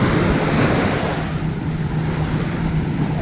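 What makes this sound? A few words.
surf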